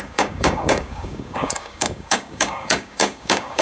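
Claw hammer driving nails through a metal bracket into a wooden foundation beam: quick, even strikes about four a second, with a short pause about a second in.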